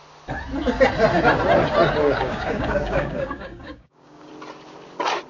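A burst of laughter from a few people, about three and a half seconds long, over a heavy low rumble. It is followed by a low hum and a single sharp click.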